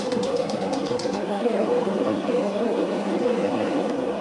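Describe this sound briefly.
Rapid computer-keyboard typing clicks.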